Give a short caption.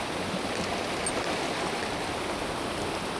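Small mountain stream rushing steadily over rocks in a short riffle.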